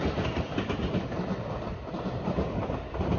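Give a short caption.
Rapid Marine Liner electric multiple-unit train passing at speed.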